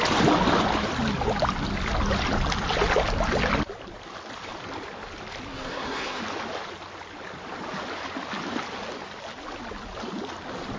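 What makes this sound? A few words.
sea waves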